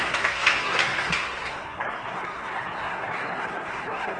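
Applause from a seated audience and panel: distinct hand claps for about the first two seconds, then a softer, even clapping sound that carries on.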